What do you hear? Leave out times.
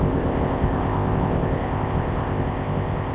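Air rushing over a GoPro's microphone during a tandem paraglider flight.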